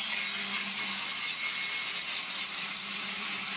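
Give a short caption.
Large vertical band saw cutting lengthwise through a dry log as it is pushed along the table.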